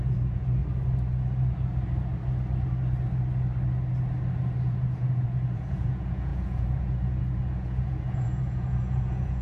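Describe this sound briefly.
Driverless Dubai Metro train running at speed on elevated track, heard from inside the carriage: a steady low rumble and hum of motors and wheels on rail.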